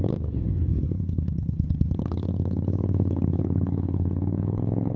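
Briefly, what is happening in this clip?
2018 Indian Scout Bobber's V-twin with Vance & Hines exhaust, running unevenly with a few sharp cracks.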